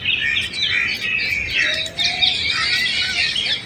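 Many birds chirping and twittering at once, their short calls overlapping without a break, over a faint low background rumble.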